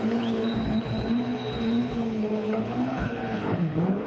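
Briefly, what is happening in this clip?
Rally car engines revving hard through corners.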